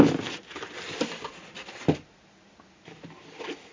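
Cardboard box and packing being handled: a run of rustles and knocks for about two seconds, loudest just after the start, then only a few faint clicks.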